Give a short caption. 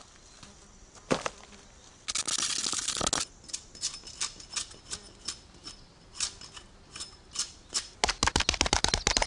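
Birch log dropped to the ground with a thud.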